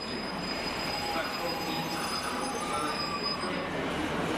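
Freight train of empty container flat wagons rolling slowly past, the wheels squealing on the rails in a thin high whine that stops near the end over the steady rumble of the wagons.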